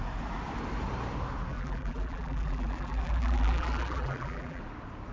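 Cars passing close by on the road. The tyre and engine noise swells to its loudest about three and a half seconds in as a car goes by, then fades away.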